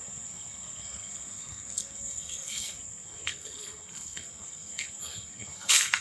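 An insect's steady high-pitched trill, most likely a cricket, runs without a break. A few soft knocks and clicks fall over it, with a louder sharp knock near the end.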